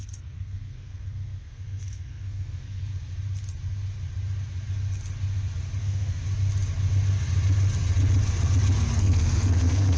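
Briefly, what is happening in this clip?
Diesel freight locomotives approaching and passing close by.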